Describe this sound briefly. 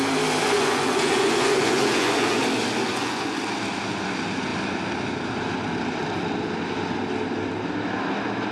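A field of dirt-track stock cars racing, their V8 engines running hard together under throttle.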